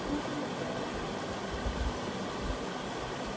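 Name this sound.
rushing noise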